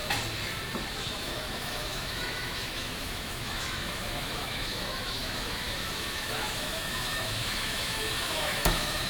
中平黃昏市場, Taoyuan Dist. - dusk market
Walking in the traditional dusk market, Traffic sound
Taoyuan District, Taoyuan City, Taiwan, 15 July 2017